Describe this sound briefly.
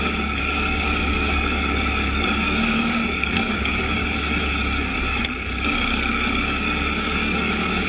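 BMW GS adventure motorcycle's twin-cylinder engine running steadily at riding speed on a gravel track, heard from a camera mounted low beside the rear wheel and exhaust, under a constant rush of wind and road noise.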